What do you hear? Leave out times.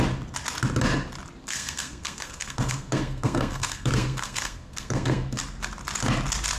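A MoYu WeiLong WR M 3x3 speedcube turned rapidly one-handed.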